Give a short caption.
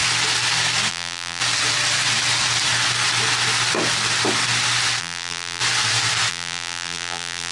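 Rice and mixed vegetables frying in a nonstick wok: a steady sizzle, stirred with a wooden spatula, with a few light knocks from the spatula scattered through it.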